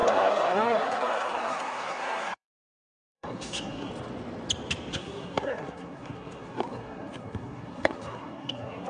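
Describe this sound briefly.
Tennis rallies in an indoor arena: sharp racket-on-ball hits and ball bounces.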